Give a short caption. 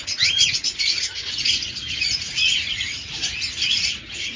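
Many small caged birds, lovebirds and finches, chirping at once, a dense twittering of overlapping high calls.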